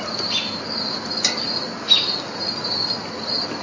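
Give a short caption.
Steady high-pitched insect chirping, pulsing rapidly without a break, with about ten light clicks and taps scattered through it.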